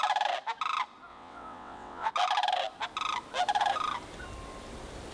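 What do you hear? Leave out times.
A flock of sandhill cranes calling in flight.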